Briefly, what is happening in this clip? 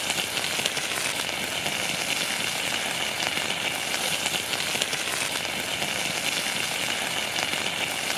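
Foil-wrapped fish sizzling steadily on a pan of molten lava rock, with fine crackling.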